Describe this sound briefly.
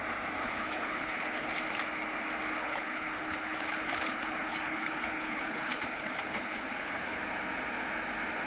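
Timberjack harvester's diesel engine and hydraulics running steadily under load, with sharp cracks and snaps of wood as the harvester head grips and breaks stems: a couple of single cracks.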